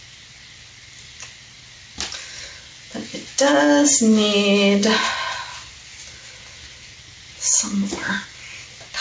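A woman's voice making a wordless two-part hum, the second part lower, like a thoughtful "mm-hm", about three seconds in, and a shorter one near the end, with a couple of faint ticks just before the first.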